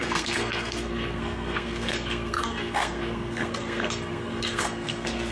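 Mouth-close crunching and chewing of Flamin' Hot Cheetos: a run of short, irregular crisp crunches. A faint steady hum runs underneath.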